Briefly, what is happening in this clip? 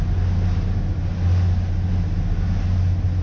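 A motor cruiser's engines droning steadily at cruising speed, a deep even hum heard from inside the cabin, with a light hiss of water and wind over it.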